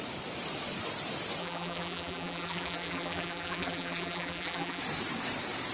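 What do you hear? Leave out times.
Small jungle waterfall running steadily over rocks into a pool, an even rushing hiss of falling water.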